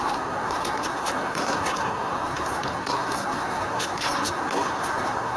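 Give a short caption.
Tennis racket strikes on a ball in a steady rally on a hard court.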